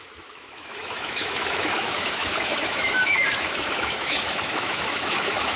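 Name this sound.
stream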